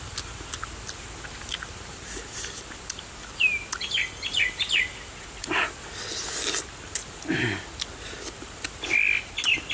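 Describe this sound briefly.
Birds chirping and a steady high-pitched insect trill, with frequent sharp clicks and smacks of a person chewing langsat fruit.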